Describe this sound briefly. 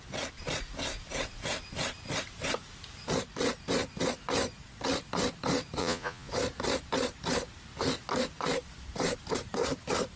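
Three sharp knocks as a coconut is struck with a knife to crack it open.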